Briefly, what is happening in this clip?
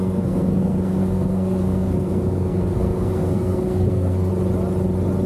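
Outboard motor of a rigid inflatable boat running steadily under way, a constant engine drone over the rush of water from the wake.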